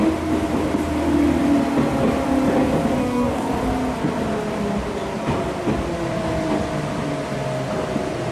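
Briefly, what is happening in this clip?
Seibu new 101 series resistance-control electric train heard from inside the passenger car as it slows.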